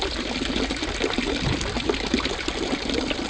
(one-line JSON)
{"title": "rudolstadt, market street, fountain", "date": "2011-10-06 14:17:00", "description": "At one of the many street fountains in the village site. The sound of the dripping water. In the background two young bmx cyclists trying some driving tricks.\nsoundmap d - topographic field recordings and social ambiences", "latitude": "50.72", "longitude": "11.34", "altitude": "197", "timezone": "Europe/Berlin"}